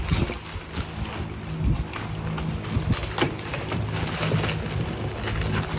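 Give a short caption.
Clear plastic packaging wrap rustling and crinkling as it is pulled back and cut open, with irregular crackles throughout.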